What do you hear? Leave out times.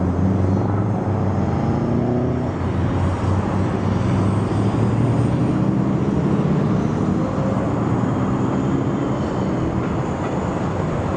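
Suburban electric multiple-unit train running past on the line, a steady rumble of wheels on rail with motor whine whose pitch glides up and down.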